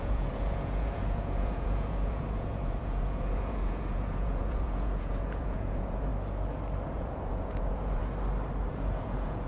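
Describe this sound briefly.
Steady low rumble of vehicle engines and traffic around a truck stop.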